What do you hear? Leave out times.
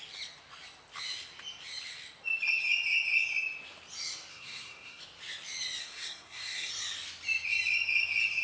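Birds chirping and calling throughout.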